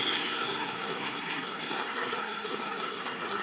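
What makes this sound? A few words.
insects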